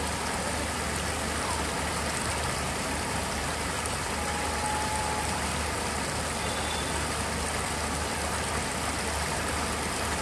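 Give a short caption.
Floodwater pouring over a low concrete weir: a loud, steady rush of falling and churning water.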